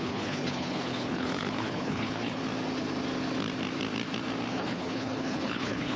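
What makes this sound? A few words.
dirt bike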